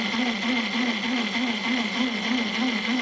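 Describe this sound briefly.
Logan-built metal lathe running under power while a parting tool cuts cast iron.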